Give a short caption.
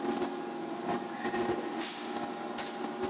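Industrial paper-trimming machinery running with a steady, many-toned hum. Frequent sharp knocks and clatters come from stacks of paper and a metal guide bar being pushed about on the machine's table.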